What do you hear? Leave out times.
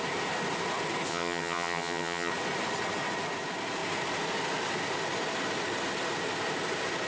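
Bell 206L4 LongRanger helicopter in cruise flight, heard from inside the cockpit: a steady, dense rush of turbine and rotor noise with a thin high whine held on one pitch.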